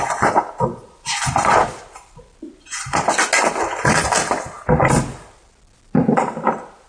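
A sheet of paper rustling and crinkling as it is handled, in several short bursts, the sharpest about five seconds in.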